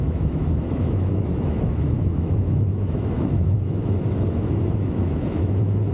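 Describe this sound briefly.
Triumph Tiger motorcycle under way at a steady pace: a steady low rumble of engine and wind noise that swells and eases slightly.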